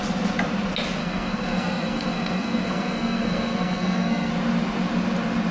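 Steady hum of a fan running, with a few light clicks and taps, the sharpest about half a second in, as a hand works the gas cylinder's valve and regulator.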